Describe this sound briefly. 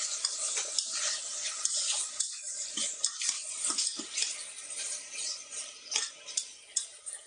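Beef goulash searing without fat in a very hot stainless steel AMC pot: a steady sizzle, with a utensil stirring the meat and clicking and scraping against the pot.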